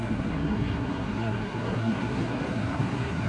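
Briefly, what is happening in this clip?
JR E233-series electric train running along the platform track, a steady rumble of wheels on rail.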